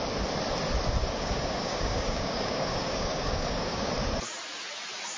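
Rushing river water, a steady dense rush with gusty low rumbles of wind on the microphone. It cuts off abruptly about four and a half seconds in, leaving a much quieter background with a few faint high chirps.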